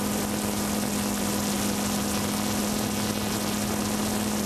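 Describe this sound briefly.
Camera drone's motors and propellers running steadily while it hovers, heard from the craft itself: one unchanging hum over a rushing hiss.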